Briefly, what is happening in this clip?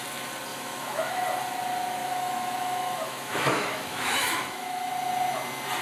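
Five-axis CNC milling machine cutting a metal chess rook under flood coolant: a steady hiss of coolant spray and machining.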